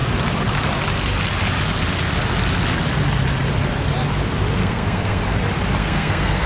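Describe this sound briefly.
Cars driving slowly past on a wet road: a steady low engine rumble at low revs under the hiss of tyres on wet tarmac.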